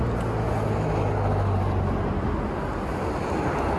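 Steady road-traffic and engine noise, with a low motor hum that swells slightly in the first couple of seconds.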